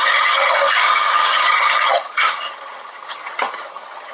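A foil or paper food wrapper handled and crinkling, with small ticks, for about two seconds; it then goes quiet apart from two isolated light clicks.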